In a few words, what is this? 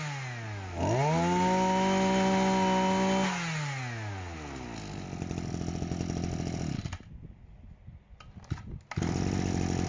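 brush cutter engine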